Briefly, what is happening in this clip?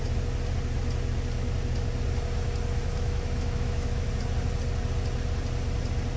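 A city bus driving, heard from inside at the driver's seat.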